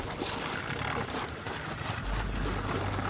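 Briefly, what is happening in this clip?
Water sloshing and trickling around large koi moving in a shallow tub.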